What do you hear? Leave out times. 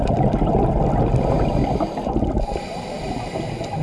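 A scuba diver breathing through a regulator underwater.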